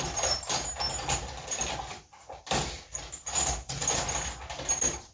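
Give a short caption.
Steel parts clinking and clattering as someone rummages among them for a pin.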